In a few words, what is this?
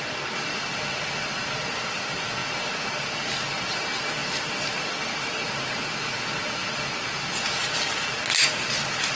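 automatic knife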